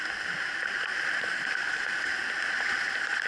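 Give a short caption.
Swollen whitewater river rushing steadily, heard from a kayak riding through the rapids.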